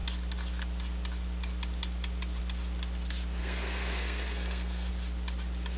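Steady low electrical hum, with faint scattered ticks and a brief soft scratchy noise about three and a half seconds in.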